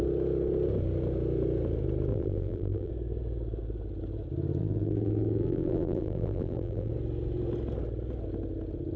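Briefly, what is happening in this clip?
Honda NC700's parallel-twin engine idling.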